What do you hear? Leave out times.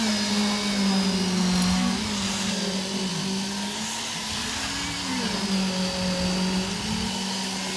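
Diesel engine of a concrete pump running steadily under load.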